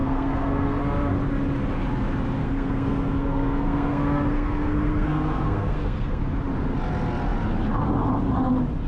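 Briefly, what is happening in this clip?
BMW M2 CS Racing's twin-turbo straight-six heard from inside the cabin under hard driving on track. The engine note climbs steadily in pitch and falls back a few times at gear changes or lifts, over constant road and wind noise.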